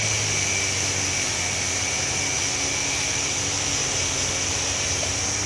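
Steady outdoor background noise: an even hiss with a constant high-pitched tone over a low hum, unchanging throughout.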